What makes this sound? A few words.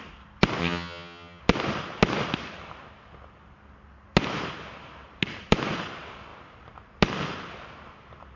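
fireworks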